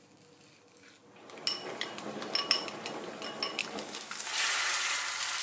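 Chopsticks clinking against a glass bowl while tofu pieces are stirred through beaten egg, a run of sharp ringing clicks. Then, about four and a half seconds in, a loud sizzle as the egg-coated tofu and beaten egg hit a hot frying pan.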